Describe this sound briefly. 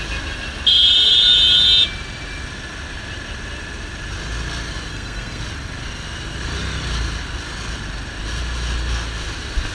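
Steady low rumble of a motorcycle engine and surrounding traffic in stop-and-go flow.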